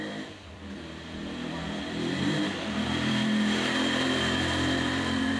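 A motor vehicle's engine, growing louder to a peak about three and a half seconds in and then easing off, like a vehicle passing close by.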